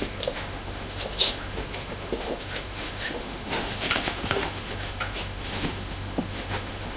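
Tibetan terrier puppies playing: scattered scratches, taps and scuffles of small paws on a hard floor and against a fabric play tunnel, with a sharper knock about one and a half seconds in.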